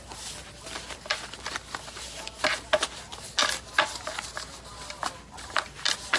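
A deck of tarot cards shuffled by hand: irregular crisp snaps and slaps as the cards are slid and tapped together, with several sharper ones near the middle and the end.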